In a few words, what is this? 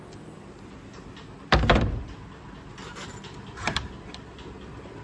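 thump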